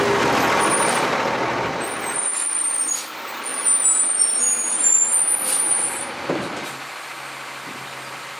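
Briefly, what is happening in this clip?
A CCC integrated rear-loader garbage truck. Its engine and hydraulics run with a steady hum while the cart tipper dumps a cart, with several sharp clanks of the cart against the hopper. Later the engine changes pitch and grows louder as the truck moves off.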